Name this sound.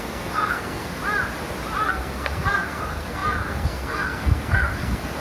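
crow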